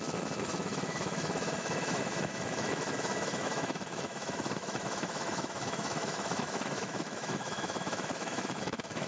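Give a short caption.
UH-60 Black Hawk helicopter in flight, heard from inside the cabin: the twin turboshaft engines and rotors make a loud, steady din with several steady high whining tones through it.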